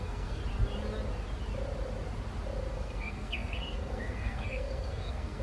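Honeybees buzzing as they take off and land on wet mud, over a steady low rumble. A short hum-like note from some unseen animal repeats about once a second, and a small bird chirps a few times in the middle.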